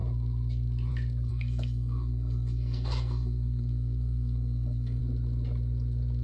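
Electric pottery wheel's motor humming steadily while it spins. Over the hum come soft wet dabs and drips of a sponge and fingers working wet clay, scattered through the first half, the loudest about three seconds in.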